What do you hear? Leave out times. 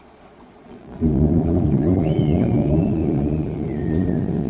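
Steady rain.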